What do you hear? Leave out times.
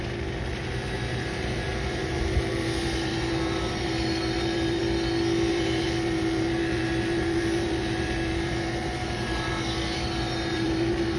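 Bench buffing machine running, its spinning buffing wheel pressed against a brass trombone bell: a steady motor hum and whine under a shifting hiss as the brass is worked across the wheel.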